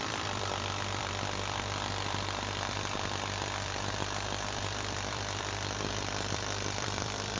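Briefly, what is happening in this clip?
Bosch 12-volt impact driver hammering steadily as it drives a long TimberLOK structural screw into a wooden stump.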